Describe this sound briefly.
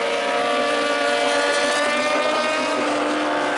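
A pack of classic superbike racing motorcycles at speed, several engine notes overlapping and slowly shifting in pitch as they go through the corners.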